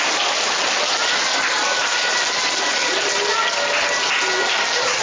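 An audience of children clapping steadily, with a few voices calling out over the applause.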